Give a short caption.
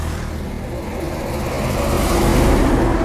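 A motor vehicle passing by.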